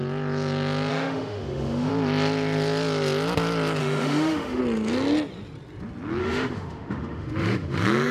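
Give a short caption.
Off-road race buggy's engine revving hard, its pitch climbing and dropping again and again as it accelerates and lets off over rough dirt.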